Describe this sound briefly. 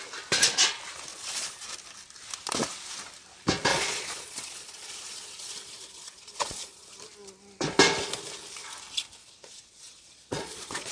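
Bell pepper plants' leaves rustling and crackling as hands push through them and pick peppers, with several sharp snaps of stems breaking.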